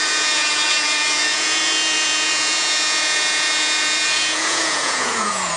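Magic Bullet blender motor running at a steady high whine, then winding down with falling pitch about four and a half seconds in as the cup is released. It has completely stopped blending; the owner suspects the worn plastic coupling on the blade slipped on the ice.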